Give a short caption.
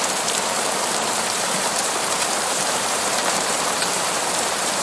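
Steady rain falling on tree leaves: an even, unbroken hiss of many small drops.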